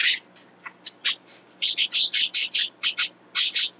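Quick, short, high chirps from a bird, a few scattered at first and then a fast run of about five a second through the second half.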